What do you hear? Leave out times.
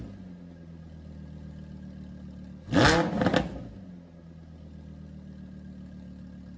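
Lamborghini Gallardo Superleggera V10 through a Larini aftermarket exhaust.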